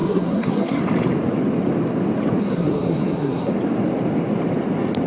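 Steady rushing of wind on the microphone mixed with water lapping around a kayak on the lagoon, with one sharp click near the end.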